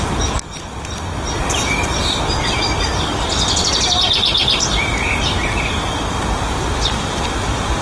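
Songbirds singing in the garden trees: scattered chirps and whistles, with a rapid trill about three to four seconds in, over a steady low background hum.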